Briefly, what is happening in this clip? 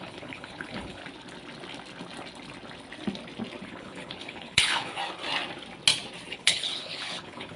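A milky chicken stew simmering in a metal wok with a steady bubbling hiss.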